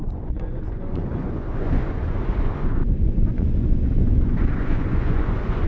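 Wind buffeting the camera's microphone in flight on a tandem paraglider: a loud, steady rumble of airflow that swells about one and a half seconds in and again near the end.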